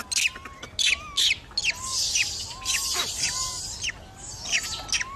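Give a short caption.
Birds calling.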